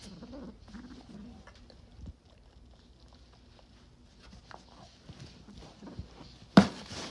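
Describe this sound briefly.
A coonhound and a calico cat play-wrestling on a couch cushion: soft scuffling and pawing.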